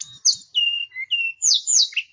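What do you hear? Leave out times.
Male tledekan gunung, a blue-and-orange Cyornis flycatcher, singing almost without pause: quick phrases of high whistled notes that slide up and down, mixed with rapid chattering trills.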